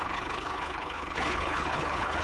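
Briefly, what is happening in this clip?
Diesel tractor engine running steadily with a knocking beat, with a few faint clicks.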